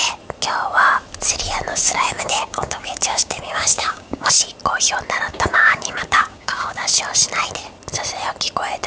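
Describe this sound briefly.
A man whispering in Japanese close to the microphone.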